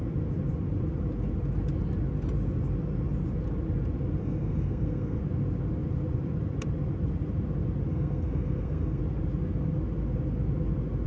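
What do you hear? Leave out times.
Steady low drone of a jet airliner's turbofan engines and rushing airflow, heard from inside the passenger cabin. A single faint click comes late on.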